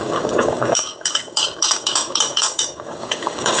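Metal spoon stirring parsley into a pot of stew, clinking against the stainless steel pot in a quick run of knocks, about five a second, starting about a second in. Before the clinks, the stew simmers softly.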